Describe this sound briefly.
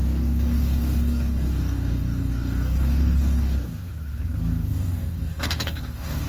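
An off-road vehicle's engine working through a rock obstacle, its revs rising and falling.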